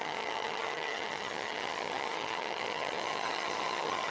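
Southern Class 377 Electrostar electric multiple unit running past along the platform: a steady rush of wheel and body noise, with an electric traction whine that rises slowly in pitch.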